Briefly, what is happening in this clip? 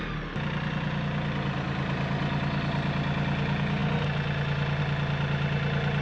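Compact tractor engine running steadily while the tractor carries a load of boards on its front loader forks.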